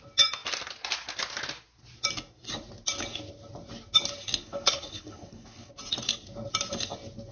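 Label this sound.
spoon stirring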